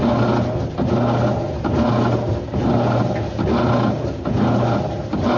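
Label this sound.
washing machine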